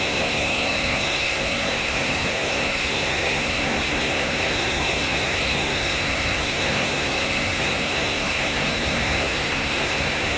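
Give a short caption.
Lockheed Martin F-35's single Pratt & Whitney F135 turbofan running at low taxi power: a steady, loud rush with a high-pitched whine over it.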